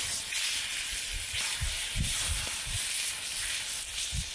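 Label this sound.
sizzling meat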